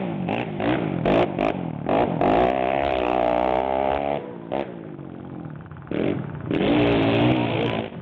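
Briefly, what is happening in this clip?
Sport ATV engine revving up and down over and over as it is ridden, its pitch climbing and dropping with each burst of throttle.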